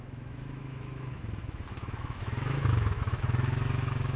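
A small engine running steadily, getting louder about halfway through with a brief wobble in pitch.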